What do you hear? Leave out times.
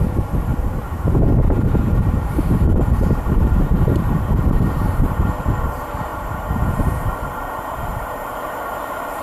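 London Underground S-stock electric train approaching and drawing into the platform.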